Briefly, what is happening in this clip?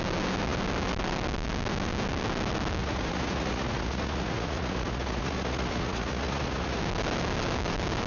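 Skip Barber race car's engine heard onboard at speed.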